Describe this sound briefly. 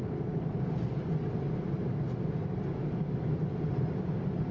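Cabin noise of an Airbus A330-300 on the ground, heard from inside over the wing: a steady low rumble from its Rolls-Royce Trent 700 engines at taxi power, with a faint steady tone above it.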